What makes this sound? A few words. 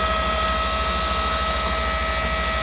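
hum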